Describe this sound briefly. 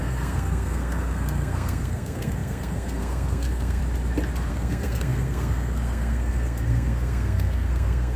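Street ambience while riding along on a scooter: a steady low rumble with car traffic around.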